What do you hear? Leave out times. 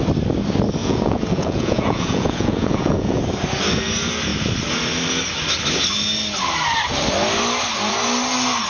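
Rally car engine being driven hard round a tight circuit, its revs climbing and dropping several times through the gears, with tyres squealing as it slides through the bends.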